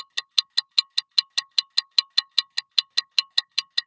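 Fast, even metallic ticking, about five ticks a second, starting just after silence, each tick bright and briefly ringing.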